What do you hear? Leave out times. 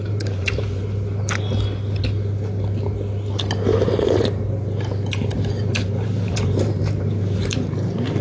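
A person eating bún bò Huế noodle soup: close-up chewing and mouth sounds.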